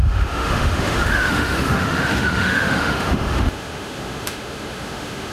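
Storm-force wind buffeting the microphone with a deep rumble and a high, wavering whistle over the rough harbour water. About three and a half seconds in, it cuts to a quieter, steady rush.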